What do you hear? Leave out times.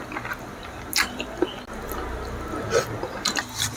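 Close-miked chewing and wet mouth clicks of a person eating catfish in spicy sauce with rice by hand.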